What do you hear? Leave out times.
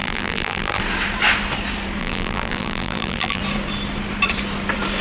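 Metal hand tools and motor parts clinking and tapping.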